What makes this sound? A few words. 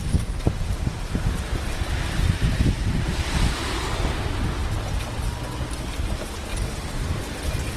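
wind noise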